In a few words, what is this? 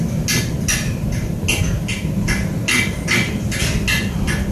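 ticking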